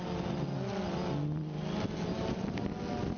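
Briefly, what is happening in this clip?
DJI Phantom 2 quadcopter's motors and propellers running with a steady whine, the pitch wavering up and down as the throttle changes.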